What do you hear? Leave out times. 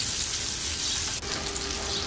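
Butter and cubed apple frying in a nonstick pan.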